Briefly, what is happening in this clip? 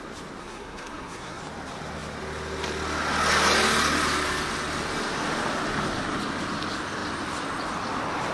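Cars passing on a street, one at a time.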